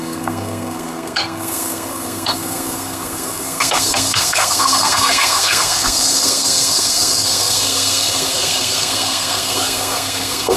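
Butter sizzling as it melts and foams in a hot nonstick frying pan. About three and a half seconds in it starts with a quick run of crackling pops, then settles into a steady hiss that slowly dies away.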